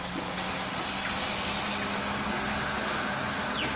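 Steady sizzling hiss of hot umu stones cooking coconut-cream sauce for fa'ausi in a wooden tanoa bowl, with a steady low hum underneath.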